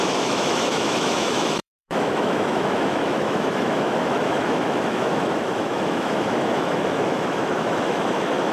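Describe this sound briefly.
Waterfall and whitewater cascades rushing steadily, a dense continuous roar of falling water.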